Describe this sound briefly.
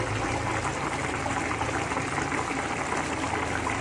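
Chicken pieces, grated coconut and spices simmering in a pan of oily yellow broth: a steady bubbling of the liquid.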